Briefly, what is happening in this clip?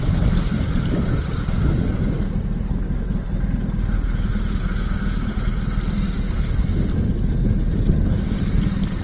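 A motor runs steadily with a deep, even hum.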